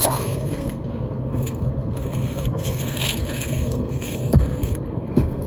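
Steady low mechanical drone, with a few sharp knocks, one near the start and two near the end, and a brief scrape in the middle.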